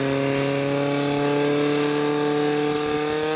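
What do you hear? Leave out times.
Portable fire pump's engine running hard at high revs while it drives water through the charged hoses.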